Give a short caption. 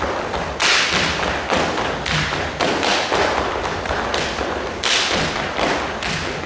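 Saman dance body percussion: a row of kneeling dancers slapping their chests and hands in unison, a quick rhythm of light slaps broken by several heavier unison thumps.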